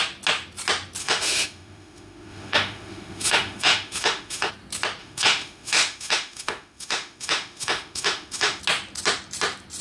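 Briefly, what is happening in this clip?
Chef's knife slicing bitter melon (ampalaya) on a cutting board: a few single cuts.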